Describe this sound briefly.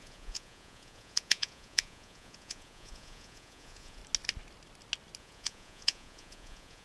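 Wood campfire crackling, with irregular sharp pops.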